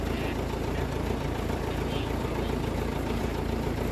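Engine of an open-backed 4x4 truck idling steadily.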